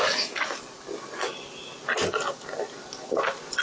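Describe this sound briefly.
Soft pull-apart bread being chewed close to the microphone: a string of quiet mouth clicks.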